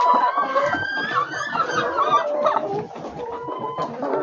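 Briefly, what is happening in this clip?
A flock of laying hens clucking, many overlapping calls at once without a break.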